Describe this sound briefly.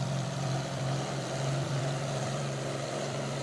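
International Harvester farm tractor's diesel engine running hard under full load while it drags a weight-transfer pulling sled: a loud, steady, deep engine note with a thin high whine that climbs steadily through the pull.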